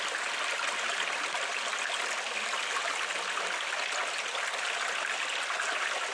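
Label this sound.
creek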